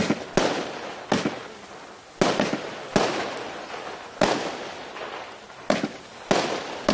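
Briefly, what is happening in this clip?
25-shot 20 mm Category 2 firework barrage cake firing.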